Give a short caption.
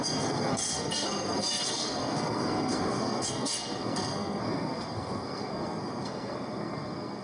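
Electric low-floor tram rolling past close on the curved track of a turning loop, its wheels squealing against the rails over the rumble of its running.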